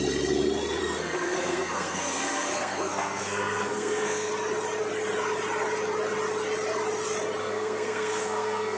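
Borewell drilling rig machinery running steadily: a continuous rushing noise over a low hum, with a steady whine that settles in about three and a half seconds in.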